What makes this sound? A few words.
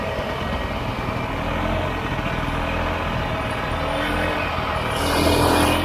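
snowmobile engine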